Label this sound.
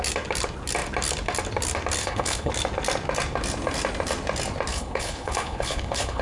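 ratchet wrench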